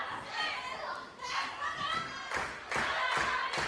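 Several heavy thuds on a wrestling ring's canvas in the second half, among high-pitched shouting voices.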